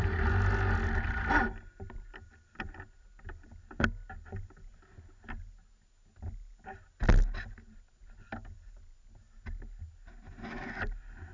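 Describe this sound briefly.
Rotax Max 125 cc two-stroke kart engine running hard on track, its note climbing and falling with the throttle.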